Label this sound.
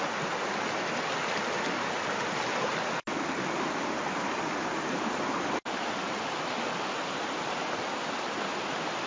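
river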